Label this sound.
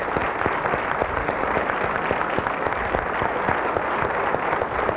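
audience applause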